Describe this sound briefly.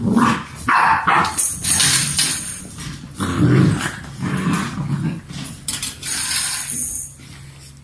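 Seven-week-old puppies play-fighting.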